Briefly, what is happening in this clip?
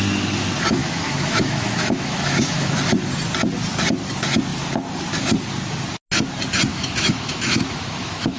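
Cleaver slicing a lemongrass stalk into thin rounds on a wooden chopping board.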